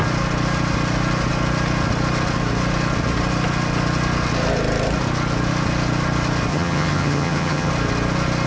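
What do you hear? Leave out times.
A steady, loud machine drone, engine- or pump-like, holding constant pitch.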